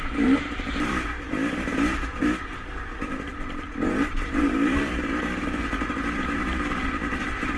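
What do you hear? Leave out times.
Enduro dirt bike engine running low.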